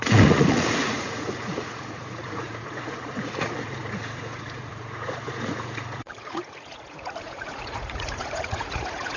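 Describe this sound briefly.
River water splashing as a man jumps in and wades through a shallow river, lunging with a spear after fish.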